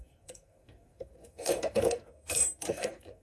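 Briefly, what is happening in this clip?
Handling noise as a crocheted flower with its stem wire is set down on a tabletop and a wire and small crocheted piece are picked up: a few irregular clicks and rustles.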